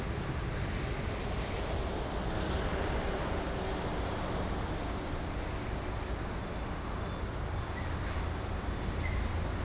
Ln., Sec., Guangfu Rd., East Dist., Hsinchu City - next to the highway
Standing next to the highway, traffic sound, Binaural recordings, Sony PCM D100+ Soundman OKM II